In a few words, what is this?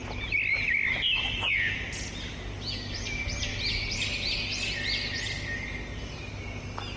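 birds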